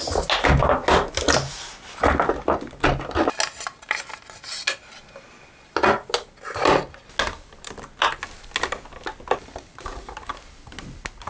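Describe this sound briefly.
Hard plastic parts of a scale-model BMW boxer engine kit clicking, tapping and knocking as they are handled, snapped together and set down on a table, in irregular clicks with some quick clusters.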